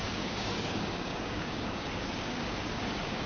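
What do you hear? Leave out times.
Joban Line local electric train running past with wheel and rail noise.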